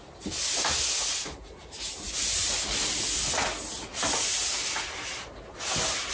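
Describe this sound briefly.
Felt blackboard eraser rubbed back and forth over peel-and-stick wallpaper to smooth it flat against the wall: a scratchy rubbing in irregular strokes with short breaks between, and now and then a light knock.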